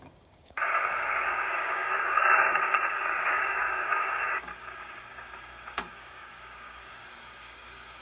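Kenwood TS-430S HF transceiver giving out receiver static on the 40-metre band, an even hiss through its speaker. The hiss comes in loud about half a second in and drops abruptly to a much quieter hiss a little before halfway, with a single click about five and a half seconds in.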